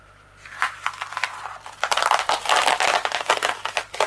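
Diamond painting canvas being lifted and repositioned on adhesive foam board: scattered clicks, then a dense run of crinkling and crackling from about two seconds in.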